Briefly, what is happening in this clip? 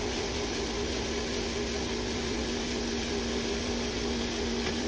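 Tyre buffing machine running: its belt-driven electric motor spins a truck tyre casing while the rasp grinds off the old rubber, the buffing stage of retreading. A steady machine whine over a grinding hiss.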